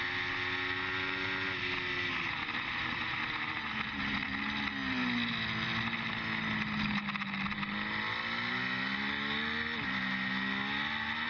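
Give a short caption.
Triumph Street Triple's 675 cc three-cylinder engine at racing speed under an onboard camera, its pitch climbing and dropping sharply at each gear change.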